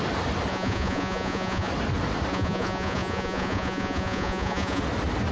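Ocean surf breaking and washing up the beach, a steady rush of noise.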